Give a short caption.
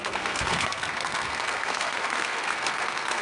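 Large stadium crowd applauding, a dense steady patter of many hands clapping.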